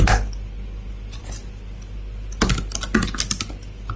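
Computer keyboard keys clicking in short bursts of typing: a couple of clicks just after the start, a quick cluster around the middle, and a louder click near the end.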